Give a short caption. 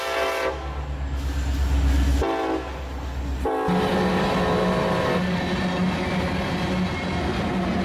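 Diesel locomotive engine rumbling.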